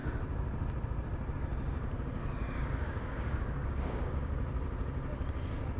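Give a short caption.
Honda XRE 300's single-cylinder engine idling steadily at a standstill, while traffic swishes past a few times.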